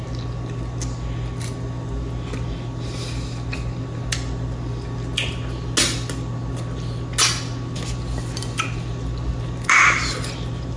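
Scattered small clicks and taps from long acrylic fingernails and eating, over a steady low hum. Sharper clicks stand out about six and seven seconds in. Just before the end there is a louder click with a short rustle as a plastic ketchup squeeze bottle is picked up.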